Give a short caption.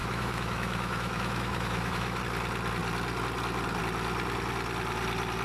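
Fordson Super Major's four-cylinder diesel engine running steadily under load while pulling a mounted plough through stubble.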